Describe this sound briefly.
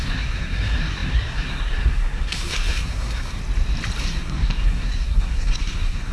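Steady wind rumbling on the microphone, with light water splashes now and then as a small hooked striped bass thrashes at the surface in shallow water.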